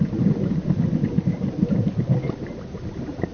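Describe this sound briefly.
Scuba diver's exhaled bubbles from the regulator, heard through the camera underwater.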